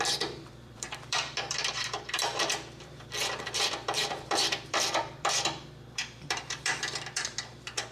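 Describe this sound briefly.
Bolts on a pedal assembly bracket being snugged up with a hand wrench.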